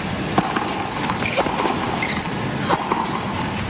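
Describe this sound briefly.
Tennis ball hit back and forth in a baseline rally on a hard court.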